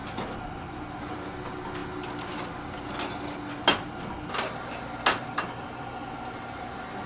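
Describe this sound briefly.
Automatic cookie-baking machine running: a steady mechanical hum with a thin high whine, broken by irregular metallic clicks and clanks as the hinged metal molds move and open and close along the conveyor.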